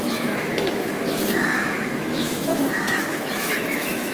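Close-miked eating sounds: wet chewing and smacking as polao rice and curry are eaten by hand, with rice being mixed on a steel plate, over a steady background hiss.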